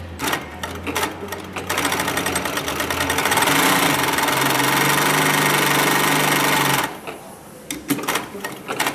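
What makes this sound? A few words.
sewing machine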